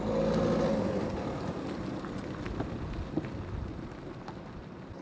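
A car driving past close by and away, its tyre and engine noise loudest about a second in and then fading.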